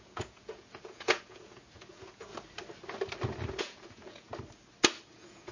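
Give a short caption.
Irregular clicks and knocks of the plastic rear case of a Siglent oscilloscope being handled and pressed into place, with a few sharper knocks.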